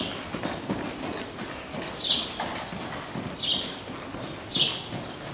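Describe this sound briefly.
Hoofbeats of a ridden horse trotting on soft dirt arena footing: muffled thuds with light clicks.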